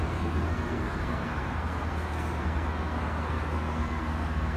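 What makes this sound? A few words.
aircraft engine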